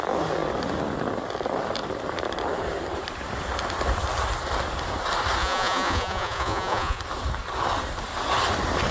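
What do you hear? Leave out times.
Skis sliding and scraping over snow, with wind buffeting the microphone.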